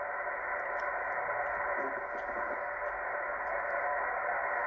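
A ham radio transceiver's speaker plays steady receiver hiss tuned to 28.517 MHz on the 10-metre band. The sound is cut off above about 2.5 kHz, like a sideband receiver, and a weak station's voice comes faintly through the noise.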